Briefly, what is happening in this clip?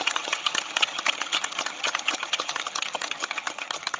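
Audience applauding.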